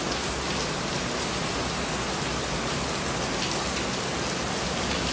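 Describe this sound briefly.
Steady rain falling, heard from under a carport roof.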